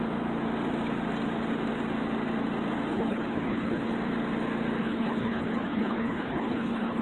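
Riding lawn mower engine running steadily at a constant pitch while the mower drives across grass.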